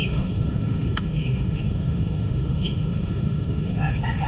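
Steady high-pitched drone of crickets over a low rumble, with scattered short chirps. Near the end, a chicken starts calling in short pitched calls.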